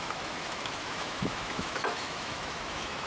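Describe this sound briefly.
Steady rain hiss.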